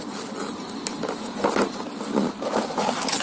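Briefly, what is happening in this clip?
Cardboard product box being handled, turned over and opened: scattered taps, scrapes and rustles of card and packaging, with a few sharper clicks.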